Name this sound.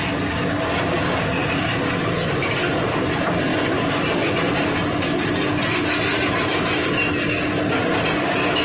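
heavy machinery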